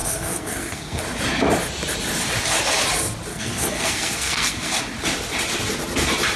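Graphite pencil sketching on sketchbook paper: faint, quick scratchy strokes, with a soft knock about one and a half seconds in.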